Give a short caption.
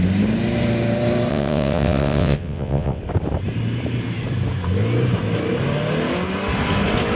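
Engines of old rally cars being driven hard on a loose gravel course, one car after another, with tyre and wind noise underneath.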